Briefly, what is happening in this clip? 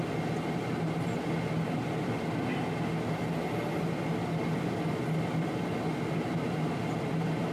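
Steady din of a mobile rock crusher working through rock, with the diesel engines of heavy equipment (Cat 330C excavator, Cat 972H wheel loader, Cat D6R dozer) running alongside. A constant low hum runs under an even rumble, with no clear changes.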